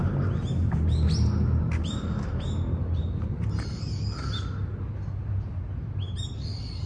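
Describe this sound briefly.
Small birds chirping.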